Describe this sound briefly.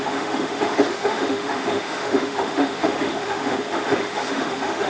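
Bosch WFF2000 front-loading washing machine in its main wash: the drum motor hums steadily while the wet load tumbles and water sloshes and splashes in the drum.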